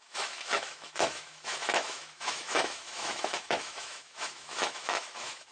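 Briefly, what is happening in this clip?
Plastic snack pouches of plantain chips crinkling and crackling as they are stabbed and pressed to let the air out.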